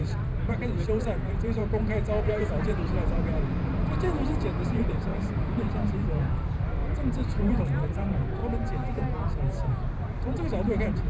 中正區幸福里, Taipei City - Street Forum
Walking through the site in protest, Traffic Sound, People and students occupied the Legislature, A group of students and university professors sitting in the park solidarity with the student protest movement
Binaural recordings
Taipei City, Taiwan, 21 March 2014, 21:47